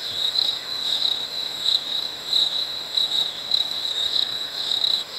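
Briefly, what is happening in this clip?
Crickets chirping in a steady, evenly pulsed chorus, used as a night nature ambience.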